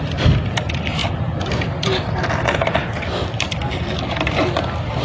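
Fish landing net on a pole being handled at the edge of a bamboo platform: scattered light clicks and knocks, with a soft thump about half a second in and a sharper click a little past the middle.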